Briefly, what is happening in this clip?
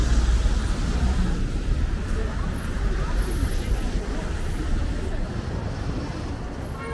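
Busy city street ambience: steady traffic on an adjacent multi-lane road, with indistinct talk from nearby pedestrians.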